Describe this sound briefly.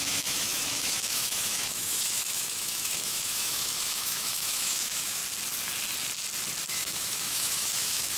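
Tri-tip beef steak sizzling on a hot cast-iron grill pan.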